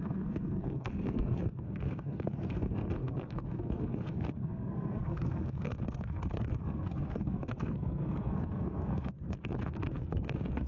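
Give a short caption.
GoPro camera held by its magnet mount on a tine of a fixed-tine harrow and dragged through the soil: continuous scraping and low rumble, with many sharp knocks and clatters as earth and clods hit the camera.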